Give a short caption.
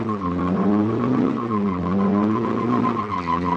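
Nissan Silvia S14's SR20 four-cylinder engine, heard from inside the cabin, revving hard with its pitch swinging up and down as the car is drifted, over a steady tyre squeal.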